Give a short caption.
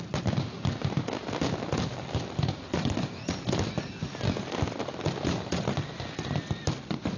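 Aerial fireworks display: a dense, continuous barrage of bangs in quick succession from bursting shells.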